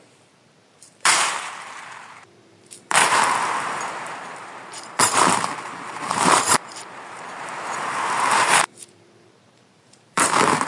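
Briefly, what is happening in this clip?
Small plastic beads and rings clattering and rattling over a laminate floor, played in reverse.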